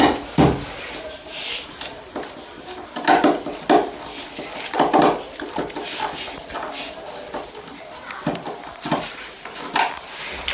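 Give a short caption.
Irregular knocks and clicks of a screwdriver and small parts being worked on a wooden table top while a switch box is fitted.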